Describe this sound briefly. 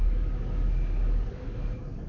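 Low street-traffic rumble.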